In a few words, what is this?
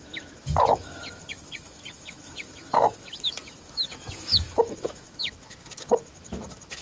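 hen and chicks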